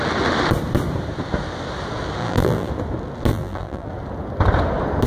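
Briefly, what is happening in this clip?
Fireworks display.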